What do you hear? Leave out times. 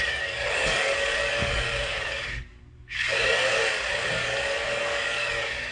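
Battery-powered toy chainsaw running with a steady buzz.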